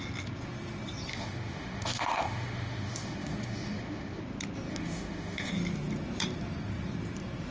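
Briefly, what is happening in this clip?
Handling noise as hands work the fishing line close to the microphone: scattered light clicks and taps.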